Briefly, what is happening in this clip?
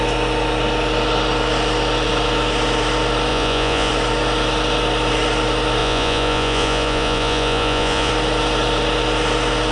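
Hot air rework station blowing onto the NAND chip of an SSD circuit board to melt its solder: a steady hiss of air over a constant hum and whine from the station's fan.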